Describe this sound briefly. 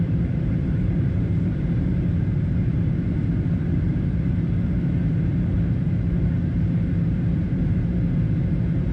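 Airliner cabin noise in flight: the steady drone of the engines and rushing air, with a strong low hum.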